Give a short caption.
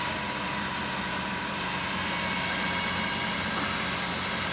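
Heavy diesel engines of hydraulic excavators running steadily while they demolish a masonry building.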